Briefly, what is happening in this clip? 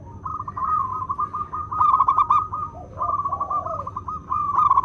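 Zebra dove (perkutut) cooing.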